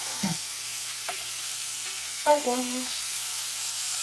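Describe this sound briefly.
Chicken breasts sizzling in an oiled heavy cast-iron skillet, a steady frying hiss, while a plastic utensil knocks and scrapes against the pan as the pieces are turned.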